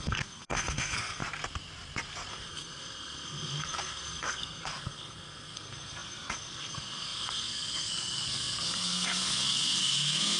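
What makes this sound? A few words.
car engine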